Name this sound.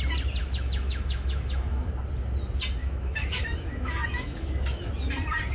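birds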